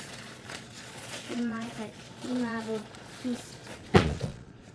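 A few short voiced sounds from a girl, then a single sharp knock about four seconds in, such as a cupboard door or a hard object striking a counter.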